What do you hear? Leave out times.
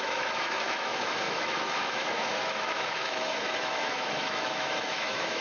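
Search-and-rescue helicopter's turbine engine and rotors running at flight power close by, a loud steady rush of noise with a faint steady whine underneath, as the helicopter lifts above the rooftop helipad and climbs away.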